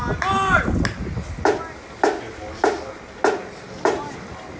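A short voiced call or shout in the first second, then sharp wooden-sounding knocks at a steady beat, about one every 0.6 seconds.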